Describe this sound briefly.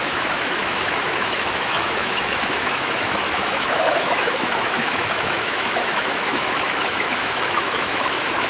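Small mountain creek cascading in thin streams over mossy rocks: a steady rush and splash of running water.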